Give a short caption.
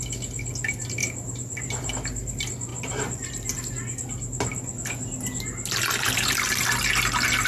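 Drinking water poured from a bottle onto cooked tapioca pearls in a stainless mesh strainer, splashing and trickling through.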